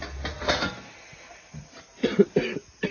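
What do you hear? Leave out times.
A person coughing in several short bouts, with quiet gaps between them.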